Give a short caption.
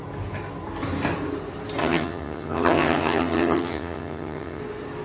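WaterRidge one-piece dual-flush toilet flushing.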